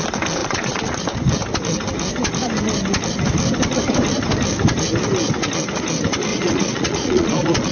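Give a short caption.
Vintage Japanese single-cylinder stationary engine running with a steady, even beat of firing strokes, with crowd voices.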